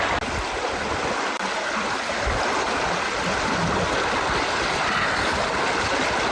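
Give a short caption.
Shallow stream running over stones and gravel riffles with a steady rush of water.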